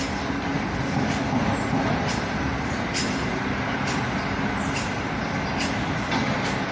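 Steady low rumble of outdoor background noise, with faint sharp ticks about once a second.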